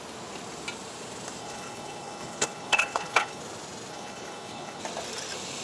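Honey bees buzzing around an opened hive as a steady hiss, with a quick run of sharp clicks and knocks about three seconds in, the loudest sound.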